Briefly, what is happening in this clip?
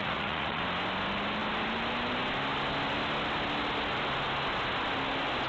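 Onboard sound of an open-wheel race car at speed: a loud steady rush of wind and road noise over the microphone, with the engine note underneath climbing and dropping back several times as it goes up and down the revs through the gears.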